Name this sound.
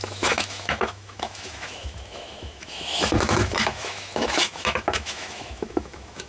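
hand tool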